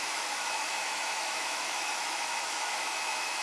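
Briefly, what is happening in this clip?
Hair dryer blowing steadily, a continuous airy rush with a whine.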